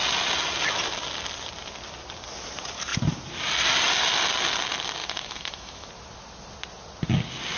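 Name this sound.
firework cake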